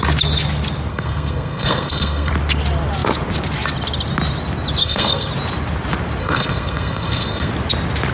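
Tennis ball struck back and forth by rackets and bouncing on the court during a rally: sharp single pops about every second or so.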